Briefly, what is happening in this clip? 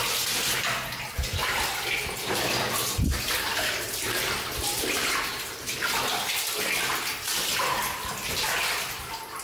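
Boots splashing through shallow water on a mine tunnel floor, one irregular step after another.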